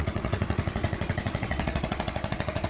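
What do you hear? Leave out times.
Boat engine running steadily close by, with a fast, even chugging beat.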